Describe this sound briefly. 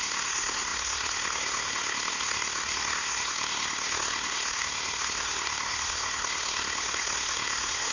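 Xiaomi Mi portable electric air compressor running at a steady, unchanging pitch as it pumps air into a motorcycle's front tyre, the pressure rising from 22 PSI.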